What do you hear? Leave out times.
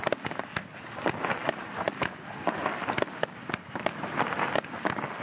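Aerial fireworks display shells bursting in quick succession: many sharp bangs with a dense crackle between them.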